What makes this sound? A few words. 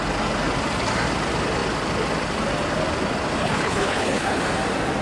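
traffic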